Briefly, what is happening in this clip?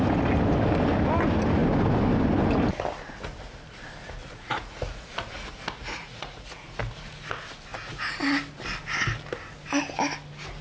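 Water running from the spout of a green cast-iron water pump and splashing steadily.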